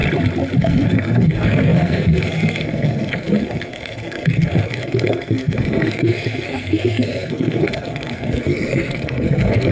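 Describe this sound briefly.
Underwater scuba breathing heard through a camera housing.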